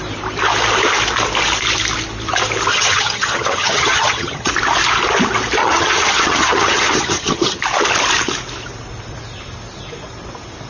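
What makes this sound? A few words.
water splashing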